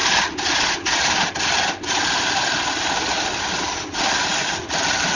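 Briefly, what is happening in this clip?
Wood lathe running while a gouge cuts into a large spinning wood blank: a steady rough cutting and scraping noise over the motor's hum, broken by frequent short dips.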